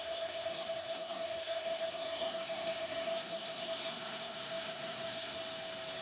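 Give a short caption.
Portable carpet spot cleaner running, its suction pulling through the hand tool held against the carpet.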